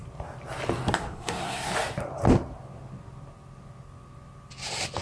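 Soft rustling handling noise, with one sharp knock about two and a half seconds in, then a quiet room.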